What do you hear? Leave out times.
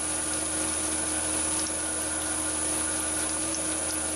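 Metal lathe running steadily while a drill bit in the tailstock bores the core hole for a 6 mm thread into a workpiece spinning in a four-jaw chuck.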